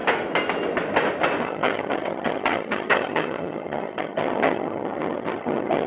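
Railway wheels clacking over rail joints: a fast, uneven run of sharp metallic clacks over a steady rolling rumble.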